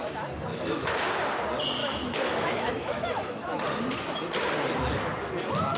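Squash ball being hit back and forth in a rally: four sharp smacks of racket strikes and the ball hitting the court walls, spaced one to two seconds apart, echoing in the enclosed court.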